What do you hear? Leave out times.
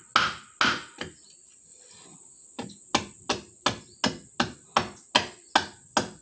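A long steel blade chopping at the edge of a small wooden board to round off its corners.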